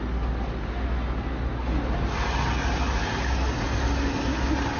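Whipped cream dispenser hissing as it sprays cream into a crepe cone, starting about two seconds in, over a steady low rumble of street traffic.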